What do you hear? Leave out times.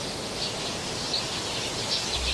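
Small birds chirping and calling over a steady outdoor hiss.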